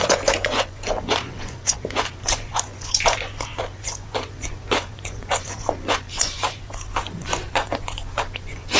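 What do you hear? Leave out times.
Close-miked chewing of dry seeds and chili crisps: a dense, continuous run of small crackly crunches with a few louder snaps here and there.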